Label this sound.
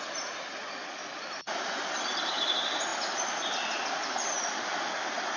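waterfall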